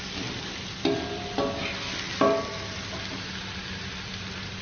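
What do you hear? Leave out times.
Shrimp and chopped aromatics sizzling in oil in an aluminium wok, with a steady frying hiss.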